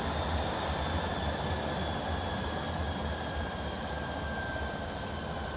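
Medical helicopter hovering low over a helipad as it comes in to land: steady rotor and turbine noise with a faint whine falling slightly in pitch, slowly getting quieter.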